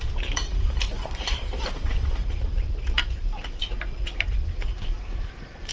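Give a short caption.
Close-up eating sounds: chopsticks clicking against a rice bowl and a metal pot, with chewing.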